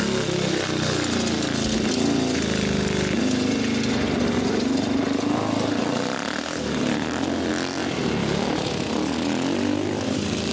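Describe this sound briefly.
Single-cylinder speedway motorcycle engines running laps on the track, their pitch rising and falling continually as the throttle is opened and shut, with more than one engine note heard at once.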